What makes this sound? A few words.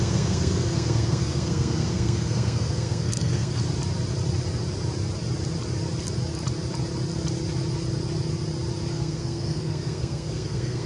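engine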